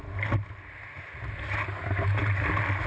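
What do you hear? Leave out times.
Surf water rushing and splashing around a surfboard, heard from a camera on the board's nose, with a steady low rumble underneath.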